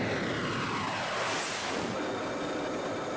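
Jet aircraft flying past. The engine noise comes in suddenly, swells to its loudest about one and a half seconds in with a falling sweep in pitch as it passes, then carries on as a steady jet whine.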